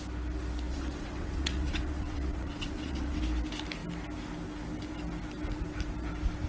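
Origami paper being folded and creased by hand: a few scattered soft crinkles and taps over a steady low background hum.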